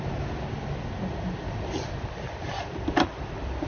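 Smokeless rotating electric BBQ grill running with a steady low hum from its motor and fan, with a sharp click about three seconds in.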